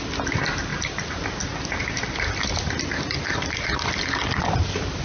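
Two cats eating, faint chewing with scattered soft clicks.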